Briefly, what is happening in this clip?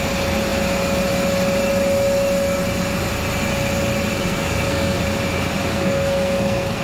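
Engine room machinery on a cruise ship running steadily: electric pumps and centrifugal fuel separators. A loud, constant hum with a steady mid-pitched tone held over it.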